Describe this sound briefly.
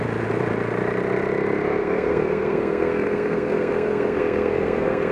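KTM Duke 390's single-cylinder engine through an aftermarket Pipewerx full-system carbon exhaust.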